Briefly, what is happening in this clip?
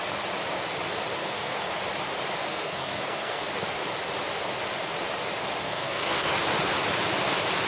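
Small waterfall running high after a typhoon.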